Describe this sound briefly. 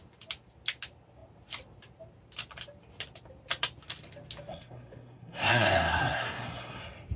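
Irregular sharp clicks and crackles from handling a small hot sauce bottle and its seal.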